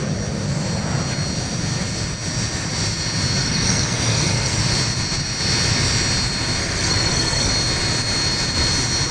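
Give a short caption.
Fouga CM.170 Magister's twin Turbomeca Marboré turbojets at takeoff power during the takeoff run and climb-out: a steady high whine over a rushing roar.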